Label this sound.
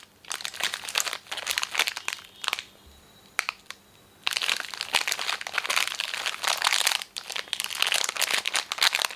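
plastic wrapper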